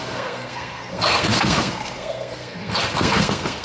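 A gymnast bouncing on a trampoline: two landings on the bed, each a sudden thump with a brief spring rattle, about two seconds apart.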